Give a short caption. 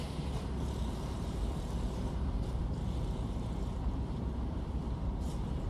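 Car driving on the road: a steady low rumble of engine and tyre noise.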